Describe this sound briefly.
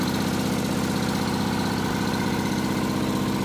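Honda riding mower's V-twin engine starting.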